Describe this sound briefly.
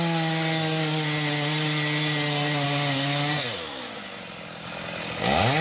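Two-stroke chainsaw cutting into the trunk of a teak tree, its engine held at a steady high pitch under load. The revs dip and rise again several times.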